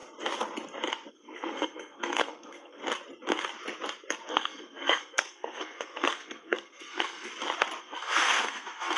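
Chewing and crunching of ice chunks coated in matcha powder: sharp, irregular crunches several times a second, with louder crunching stretches near the end.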